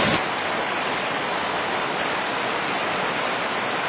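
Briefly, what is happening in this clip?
Flash-flood water rushing over rocks in swollen rapids.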